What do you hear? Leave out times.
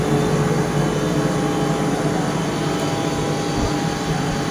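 A steady mechanical hum over an even rushing noise, with low rumbles coming and going.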